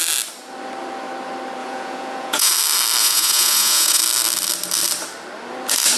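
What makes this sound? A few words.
disc brake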